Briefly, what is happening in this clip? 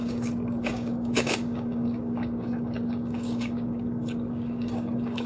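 Two people eating ramen noodles with chopsticks.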